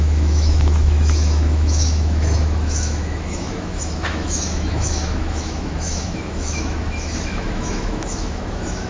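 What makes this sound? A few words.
bird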